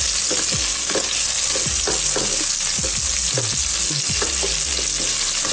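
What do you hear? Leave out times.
Sliced onion and garlic sizzling in a little hot oil in a stainless steel pot, with a steady loud hiss. A spatula stirs them, scraping and clicking against the pot many times.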